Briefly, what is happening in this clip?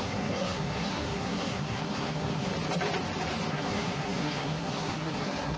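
Grinding machine driven by a 6.5 hp petrol engine, running steadily at constant speed while it grinds material through its screen. The engine drone and grinding noise hold even, with a few sharp knocks scattered through.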